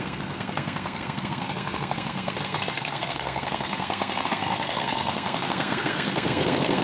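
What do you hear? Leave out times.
Two two-stroke Husqvarna chainsaws on a double-ended Alaskan chainsaw mill, running at full throttle and ripping through a large log.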